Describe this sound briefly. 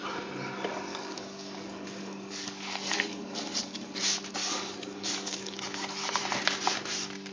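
A spoon scraping and tapping thick soap batter into a piping bag.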